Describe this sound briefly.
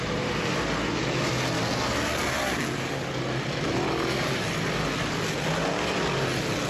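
Dirt modified race cars' V8 engines running laps on a dirt oval. The engine note rises and falls as the cars go around the track and pass by.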